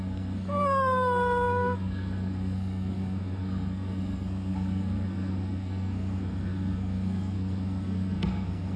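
Alexandrine parakeet giving one drawn-out call about half a second in, which slides down in pitch and then holds steady. A single sharp click comes near the end, over a steady low hum.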